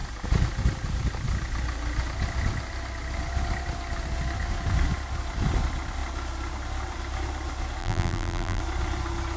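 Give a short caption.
Tractor diesel engine running steadily while pulling a cultivator through the soil, with a steady low rumble.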